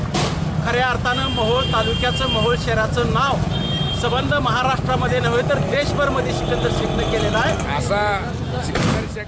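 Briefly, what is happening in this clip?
A man speaking Marathi to the camera over a steady low rumble of street traffic.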